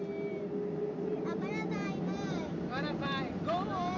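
Steady cabin hum of a Boeing 767-200 taxiing on its engines, with a faint steady tone that fades about one and a half seconds in. A person's voice is heard over the hum from then on.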